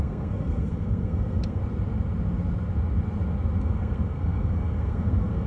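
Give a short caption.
Car driving along a road: a steady low rumble of engine and tyres.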